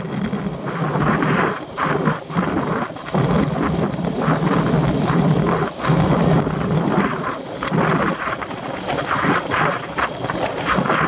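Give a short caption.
Wind buffeting the microphone of a Shimano sport camera mounted on a moving road bike: a continuous loud rumble that surges and dips unevenly.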